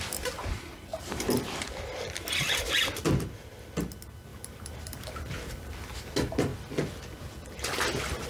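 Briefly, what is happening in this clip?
Knocks and clatters of a kayak and fishing gear being handled.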